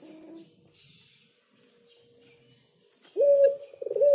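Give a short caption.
Caged collared dove cooing: a few faint soft notes.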